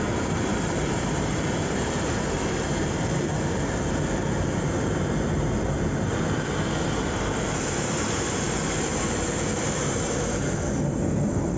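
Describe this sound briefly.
Locomotives standing at a railway station, running steadily: a loud continuous rumble and hiss from a Nilgiri Mountain Railway steam locomotive with a diesel locomotive beside it.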